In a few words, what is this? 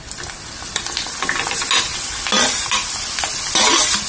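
frying food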